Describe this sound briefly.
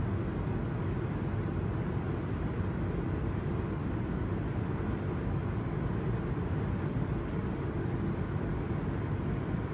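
Steady cabin drone of an Airbus A220-300 in flight, heard from inside the passenger cabin: a low, even rumble of the engines and airflow.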